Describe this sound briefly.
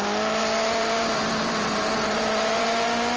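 Kawasaki ZX-10R's inline-four engine at race pace.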